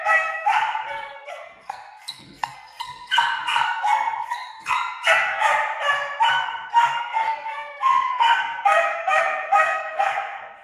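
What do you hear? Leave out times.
A dog barking and yelping in quick, high-pitched runs, bout after bout, with short pauses between.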